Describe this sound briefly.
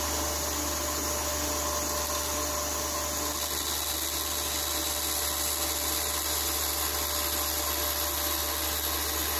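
Benchtop band saw running and cutting through a sheet of MDF: a steady motor hum with the blade's running noise.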